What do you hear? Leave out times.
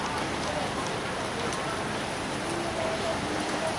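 Steady hiss of rain falling on a flooded street, with faint distant voices.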